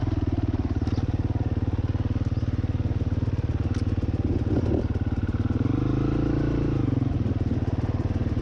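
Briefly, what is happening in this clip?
Dirt bike engine running hard on a trail ride, its pitch stepping up and down with throttle and gear changes.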